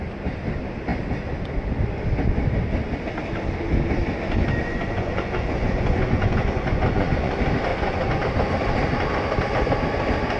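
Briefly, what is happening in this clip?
A JR electric train passing on the tracks below, heard from a height as a steady rumble with wheel clatter.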